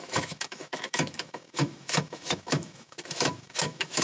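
Automatic transmission shift lever of a 2001 Subaru Outback being worked back and forth through its gear positions, giving a dozen or so sharp clicks at uneven intervals as it passes the detents.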